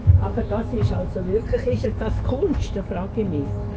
Marzili; Ist das Kunst?
Kunstbegehung von zwei alten Damen im Marzili, Kennerinnen des Bades, Kommentar zur Ausstellung Jetzt Kunst 2011